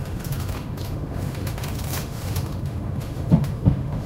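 Plastic candy-bar wrapper crinkling faintly in scattered rustles as it is worked open by hand, with a couple of slightly louder crackles near the end.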